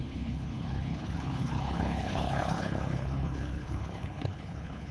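Street traffic: a motor vehicle running by, swelling to its loudest about halfway through and fading, over a steady low rumble. A few short crinkles and clicks from a plastic shopping bag being rummaged, about four seconds in.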